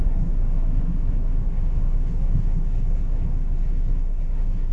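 Bus running, heard as a steady low engine and road rumble.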